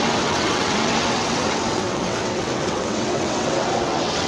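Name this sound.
race cars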